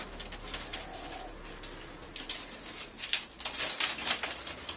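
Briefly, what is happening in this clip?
Split bamboo strips of a twill-woven winnowing basket being worked by hand.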